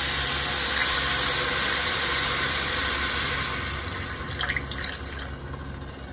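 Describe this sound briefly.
Chicken stock poured from a saucepan into a hot stainless steel skillet of toasted rolled oats and mushrooms.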